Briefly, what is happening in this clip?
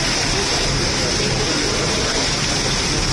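Tatsumaki Jigoku geyser erupting: a steady rush of hissing spray as the jet of boiling water strikes its stone cap and splashes down into the pool.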